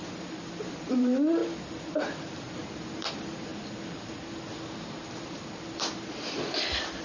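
A person's brief hummed murmur, rising in pitch, about a second in, and a few separate sharp clicks, the sharpest near the end, over a faint steady hum.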